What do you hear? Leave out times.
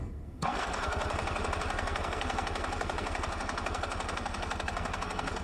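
Honda Pantheon 125 two-stroke engine turned over by its electric starter with the spark plug out and a compression gauge fitted, wide-open throttle, for a compression test; it spins without firing in a fast, even rhythm.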